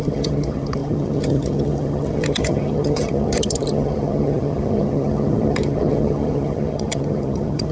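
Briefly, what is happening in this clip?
A knife blade scraping moss and algae off a turtle's shell: irregular short scratches and clicks, over a steady low rumbling background.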